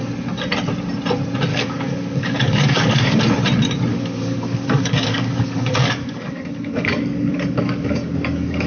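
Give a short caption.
Komatsu PC75UU mini excavator's diesel engine running steadily, with scattered sharp clanks and scrapes as the bucket works soil on the road.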